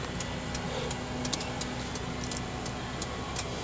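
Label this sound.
turn signal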